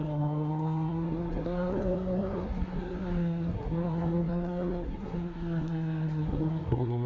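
Kawasaki ZX-10R's inline-four engine on the move through an SC-Project long-can exhaust, a steady note that rises gently, holds, then dips briefly about six and a half seconds in and settles lower.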